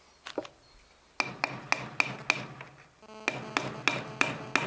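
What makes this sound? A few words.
rifle loading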